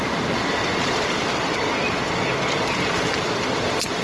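Steady hiss of outdoor background noise with a sharp crack about four seconds in and a fainter one just before it.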